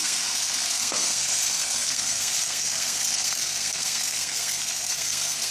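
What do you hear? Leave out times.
Batter-coated plantain slices deep-frying in hot oil in a wok: a steady sizzle.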